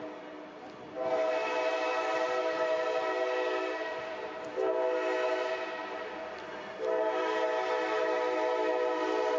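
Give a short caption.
CSX diesel freight locomotive's air horn sounding for a grade crossing in the long, long, short, long pattern.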